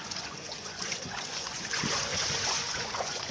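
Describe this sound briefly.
Water sloshing and splashing as a person crawls inside an inflatable water-walking ball on a shallow pool, a steady wash with many small sharp taps.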